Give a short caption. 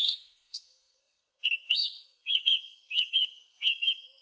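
A songbird singing in short, varied phrases of chirps, trills and whistled notes, some sweeping upward, broken by brief pauses.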